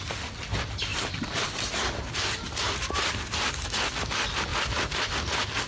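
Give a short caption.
Wet, soapy dog fur being scrubbed by hand.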